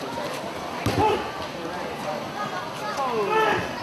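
A judoka landing hard on the judo mat from a throw, one sharp thud about a second in. Spectators' voices and shouts carry on around it.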